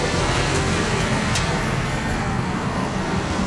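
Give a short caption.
Gas welding torch flame hissing steadily against a motorcycle muffler being repaired, over a low rumble, with a few light metallic clicks as the muffler is handled.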